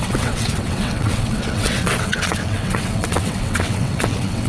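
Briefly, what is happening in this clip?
Footsteps of a person walking on an asphalt path, heard as a string of irregular soft ticks.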